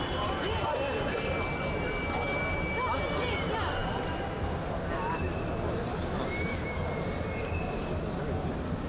riots, Maribor, Slovenia - people's revolt
demonstrations against corrupted authorities ... police chopper arrived at the end of recording, it is just before tear gas shower, police on horses and on the ground executed violence against people
26 November 2012